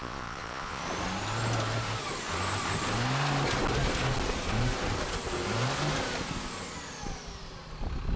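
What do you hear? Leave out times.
Cummins 6BT turbo-diesel in a lifted Chevy squarebody crawling up a rocky climb, revving in short bursts.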